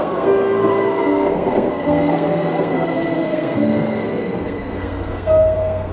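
Metro train running and slowing, its electric motor whine falling steadily in pitch over a few seconds, then settling into a low hum. Near the end a loud chime tone sounds once.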